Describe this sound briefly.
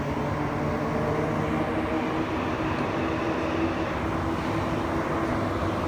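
A Montreal Metro MPM-10 (Azur) rubber-tyred train running, heard from inside the car.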